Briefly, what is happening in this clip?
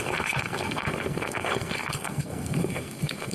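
Close-miked biting and chewing of a grilled cheese fishcake on a skewer: soft, wet mouth sounds with many short sticky clicks, coming in clusters as she takes each bite.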